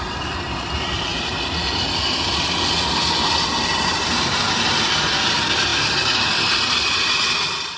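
An SUV's bare alloy front wheel rim, its tyre gone, grinding along the asphalt at road speed: a steady high-pitched grinding that drops away near the end.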